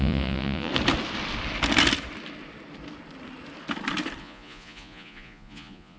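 Wind rumbling on the microphone during a bike ride, dying away about two seconds in, with a few short crackling rustles.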